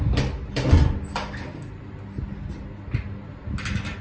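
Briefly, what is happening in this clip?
A toilet cubicle door knocking shut and rattling as it is handled by its round knob.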